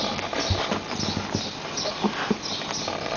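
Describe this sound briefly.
Newborn kitten mewing in many short, high, thin squeaks, repeated over and over, with a couple of lower calls and soft clicks and rustling in the nest.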